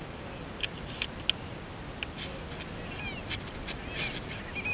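Geese calling: high, yelping calls, several overlapping, repeating from about three seconds in. A few sharp clicks come in the first couple of seconds.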